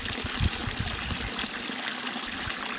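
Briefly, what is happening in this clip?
Running water of a small mountain stream, trickling steadily.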